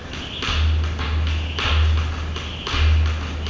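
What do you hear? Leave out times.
Jump rope skipping on a rubber gym floor: repeated quick slaps of the rope, with an athlete's hard breathing mid-workout.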